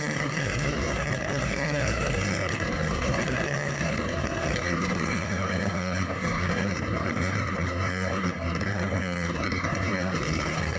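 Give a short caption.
Blade 350 QX3 quadcopter's electric motors and propellers buzzing steadily, heard from the onboard camera, the pitch drifting up and down as the throttle changes.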